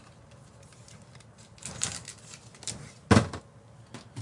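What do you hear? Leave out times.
Trading card packs being torn open and cards handled.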